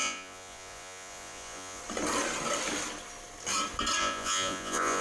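Metal spoon stirring and scraping thick meat-and-tomato masala in a metal pot as it is fried down. There is a sharp ringing clink of spoon on pot just after the start, then scraping partway through, and a run of quick knocks and scrapes near the end.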